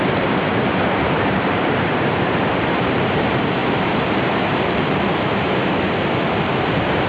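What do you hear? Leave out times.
Water pouring through the spillway gates of a hydroelectric dam and falling into the gorge below: a steady, unbroken rush of falling water.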